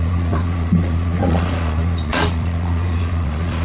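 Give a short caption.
Cooking utensils knocking lightly against a hot tawa while a roti is oiled and turned.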